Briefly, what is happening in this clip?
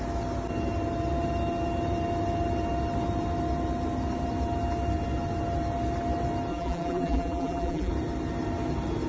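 Military helicopter's engines and rotor running, heard from inside the cabin with the side door open.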